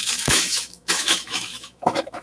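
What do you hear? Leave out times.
Plastic packaging crinkling and tearing as a box of BCW toploader card holders is opened.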